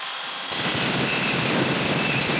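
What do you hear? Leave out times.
Handheld corded circular saw spinning up with a rising whine and cutting a white cabinet board.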